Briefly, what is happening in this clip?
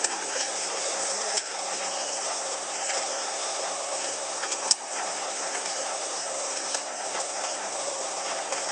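Fishing boat's engine running steadily, with a constant hiss of wind and water and scattered small ticks.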